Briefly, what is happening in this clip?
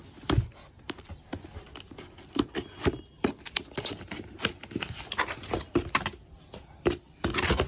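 Small scissors cutting through the tape along the seams of a cardboard carton, in irregular clicks and snips, with knocks and scrapes of the cardboard being handled.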